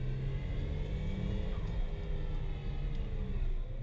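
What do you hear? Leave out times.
Turbocharged SR20DET inline-four engine of a Nissan 240SX heard from inside the cabin under hard track driving, its pitch repeatedly rising and falling through acceleration and corners.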